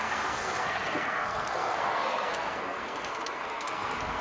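Steady rushing noise of riding a bicycle along a paved path: wind over the microphone and tyres rolling on asphalt.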